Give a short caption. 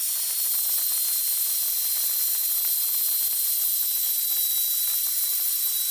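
Handheld angle grinder running with its abrasive disc pressed against the rusty steel blade of an antique meat cleaver, grinding off the rust.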